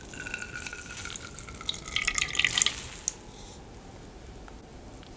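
Water trickling and dripping as a washcloth is squeezed out, loudest about one and a half to two and a half seconds in, with a single click just after.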